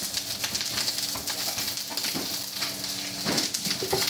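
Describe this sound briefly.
Food sizzling in a hot wok over a gas burner.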